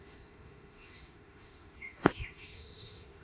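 Steady high-pitched insect trill with scattered faint bird chirps, and one sharp click about two-thirds of the way through.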